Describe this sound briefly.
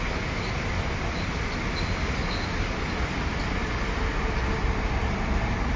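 Electric-locomotive-hauled train passing close alongside the platform.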